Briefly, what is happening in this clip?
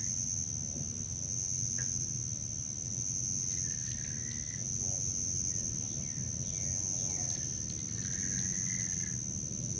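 Steady high-pitched insect chorus with a gentle pulse.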